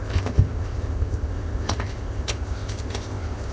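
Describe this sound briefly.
Trading cards being handled and sorted by hand, a few faint taps and flicks of card on card, over a steady low electrical hum.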